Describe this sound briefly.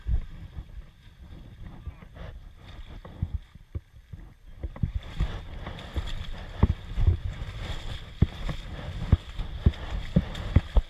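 Water sloshing and splashing around boots wading through a shallow creek.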